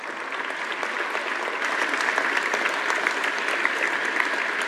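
Audience applause, many people clapping. It swells over the first couple of seconds, then carries on steadily.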